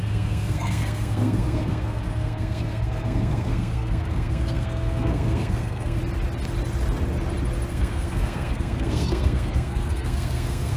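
Tour coach's engine and road noise heard from inside the passenger cabin: a steady low hum and rumble while the bus drives.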